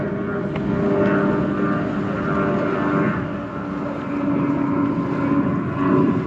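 A steady engine drone with a few held low tones over a continuous rushing noise.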